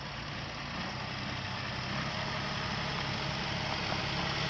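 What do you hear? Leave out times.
A 2018 Massey Ferguson 1736 compact tractor's diesel engine runs steadily as the tractor drives closer, growing louder.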